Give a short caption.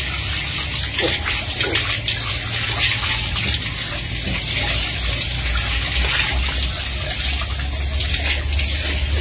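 Water running from a tap and splashing onto wet concrete and over a dog being bathed under it, steady throughout.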